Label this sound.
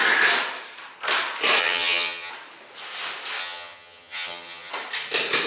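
trowel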